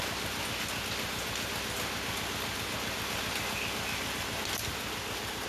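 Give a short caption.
A steady, even hiss throughout.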